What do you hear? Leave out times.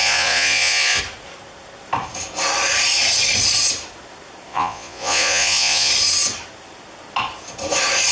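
Stanley No. 1 hand plane shaving the edge of a walnut board held in a vise.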